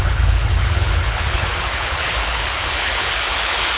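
Cinematic sound-design effects: a deep bass rumble left by a sub-drop that fades over the first couple of seconds, then a hissing whoosh that swells toward the end with a faint rising whistle.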